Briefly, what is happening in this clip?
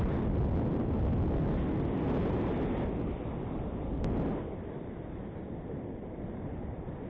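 Strong wind buffeting the microphone of a paraglider's mounted camera in flight.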